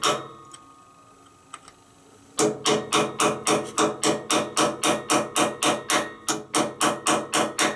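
A hammer striking metal in a steady run of blows, about three a second, starting about two and a half seconds in after a short lull. It is driving a tool into the stuck, damaged drain plug of a Subaru differential as a last resort to get it out.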